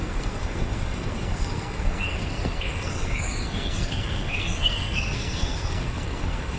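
Small bird singing in a run of short, high chirping notes from about one and a half to five and a half seconds in, over a steady low rumble of background noise.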